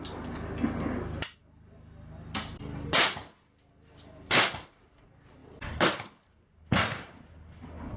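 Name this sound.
shotgun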